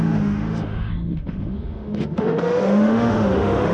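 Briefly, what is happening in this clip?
Vehicle engine running while driving, its note wavering steadily.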